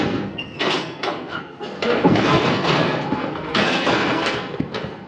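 Steel cattle crush clanging and rattling as its gates are worked and a bullock is let out, a run of loud metallic clatters.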